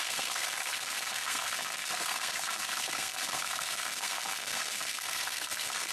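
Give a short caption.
Chicken drumsticks frying in a pan of hot oil.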